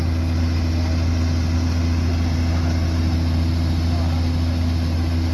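New Holland 8070 combine harvester running steadily while its unloading auger pours harvested mung beans into a trolley, a loud, even machine drone.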